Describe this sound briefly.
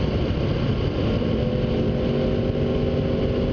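Motorcycle riding at road speed under heavy wind and road noise.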